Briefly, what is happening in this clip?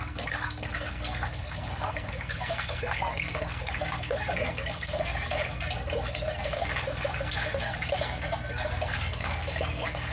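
Water running and splashing in a tiled fry tank, with many small crackles and drips over a steady low hum.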